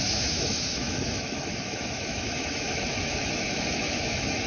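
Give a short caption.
Floodwater rushing through the open spillway gates of the Ukai Dam.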